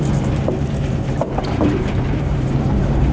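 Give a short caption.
Diesel locomotive engine running with a steady low hum, mixed with scattered crunches and knocks on the gravel ballast.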